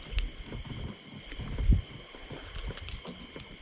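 Handling noises of gloved hands unhooking a small grouper from a metal microjig: scattered knocks and low rumble, a sharp click just under half a second in, and a louder thump a little past one and a half seconds in.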